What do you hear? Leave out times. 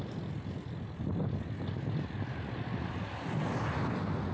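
Bicycle riding along a paved street, heard from a handlebar-mounted camera.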